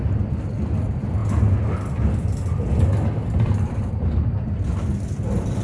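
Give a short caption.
Double-stack intermodal freight train of container well cars rolling past close by, a steady low rumble from the cars on the rails.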